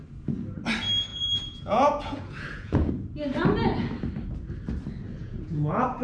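Voices and short exclamations, with a couple of thuds about one and three seconds in and a brief high steady tone about a second in.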